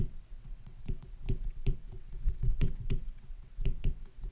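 Light, irregular clicks and taps of a stylus on a tablet as words are handwritten, several a second, with soft low thumps from the pen striking the surface.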